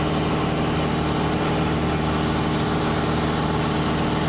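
Piper PA-28-161 Warrior's four-cylinder Lycoming engine and propeller running steadily in cruise flight, heard inside the cabin as a constant even drone with a low hum.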